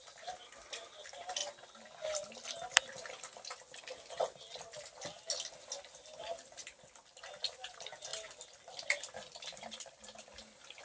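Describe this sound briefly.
Five-week-old Catahoula Bulldog puppies lapping and chewing soft, milk-soaked food from a dish: faint, irregular wet clicks and smacks.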